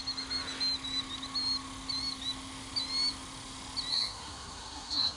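A small bird chirping a series of short, quick notes, a few each second, over a steady low hum.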